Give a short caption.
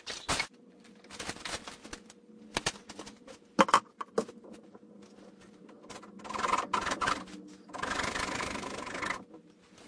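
Irregular clicks and knocks.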